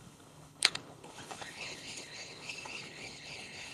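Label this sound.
kayak drive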